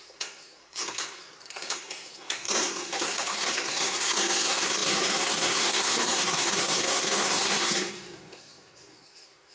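Sewing machine stitching through fabric: a few short starts in the first couple of seconds, then a steady run of about five seconds that stops abruptly.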